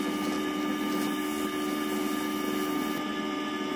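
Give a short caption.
Antique 1893 Strube & Fils lathe running with a brass pen tube turning in the chuck while 1000-grit abrasive paper is held against it to give a matte finish, a steady mechanical hum with a light hiss.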